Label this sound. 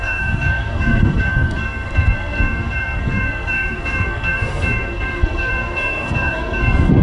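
train horn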